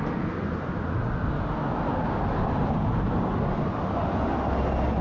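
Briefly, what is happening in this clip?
Steady outdoor background noise with a low rumble underneath.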